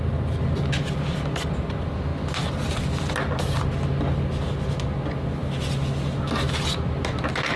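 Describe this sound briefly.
Handling of a dot-grid notebook in a clear plastic cover: pages turned and smoothed flat, with scattered light clicks and short paper rustles.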